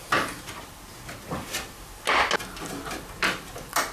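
Screwdriver and screws clicking against the metal expansion-slot bracket of a PC case as the graphics card's retaining screws are backed out: about seven sharp clicks and taps, the loudest pair a little past halfway.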